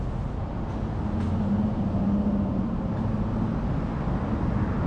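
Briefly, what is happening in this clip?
Road traffic on a rain-wet street: a steady hiss of tyres and engine noise.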